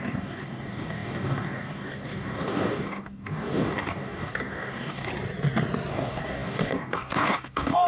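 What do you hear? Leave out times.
Skateboard wheels rolling over rough concrete with a steady grinding rumble, broken by a handful of sharp clacks as the board hits the ground.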